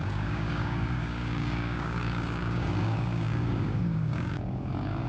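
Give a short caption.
Side-by-side UTV race engines revving through off-road sections, their pitch climbing and dropping with the throttle.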